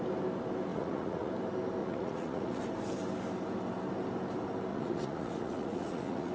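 Steady room hum, with faint rustles and clicks from about two seconds in as a flip phone is handled and folded shut.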